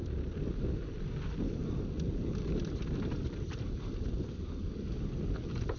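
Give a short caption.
Scott Gambler downhill mountain bike descending at speed: a steady low rumble of tyres and wind with constant rattling and clicking of the bike over the bumps.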